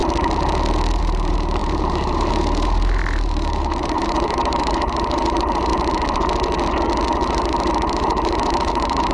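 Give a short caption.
Royal Enfield Thunderbird's single-cylinder four-stroke engine running steadily while riding.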